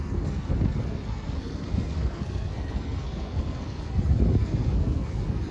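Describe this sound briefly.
Amusement-park ambience: a steady, fluctuating low rumble with no single event standing out.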